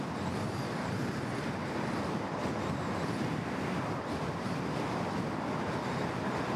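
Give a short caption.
Steady tyre and road noise of a car driving at speed on a multi-lane road.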